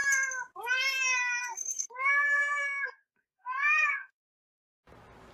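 Domestic cat meowing four times, each meow under a second long and the last one shortest, with a thin high steady tone sounding during the first two. From about five seconds in there is only faint room hiss.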